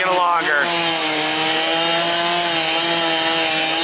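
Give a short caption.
A small motor running steadily at a high pitch that wavers slightly up and down.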